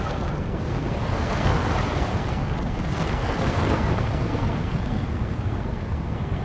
At the fishing port, wave, wind
Zoom H2n MS+XY